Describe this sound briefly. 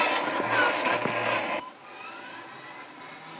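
Electric motor and geared drivetrain of a 1/8-scale RC trail truck whining as it crawls over dry leaf litter, with leaves crackling under the tyres.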